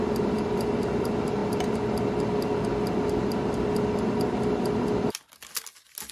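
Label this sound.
appliance fan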